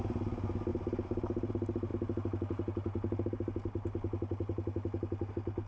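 Motorcycle engine running off the throttle, its exhaust beat pulsing evenly and gradually slowing as the bike decelerates at low speed.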